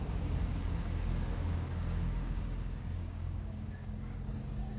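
Steady low machine rumble, with a few faint clicks.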